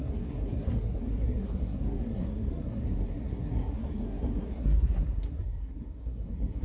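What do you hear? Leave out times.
Cabin noise inside an Airbus A320neo on landing: steady engine and airflow rumble with a faint hum.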